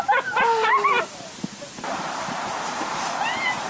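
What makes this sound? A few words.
child scream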